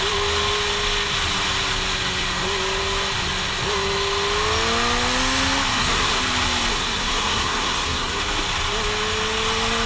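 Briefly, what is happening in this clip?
Suzuki GSX-R1000 sport bike's inline-four engine at speed, its note rising and falling repeatedly as the rider accelerates and eases off through the bends. Heavy wind rush on the microphone runs under it.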